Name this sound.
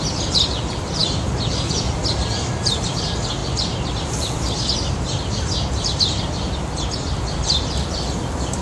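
bird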